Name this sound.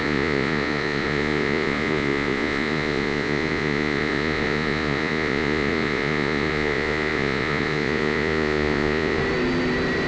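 drone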